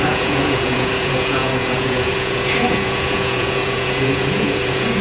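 A steady electrical hum over a faint even hiss, holding a few fixed tones without change.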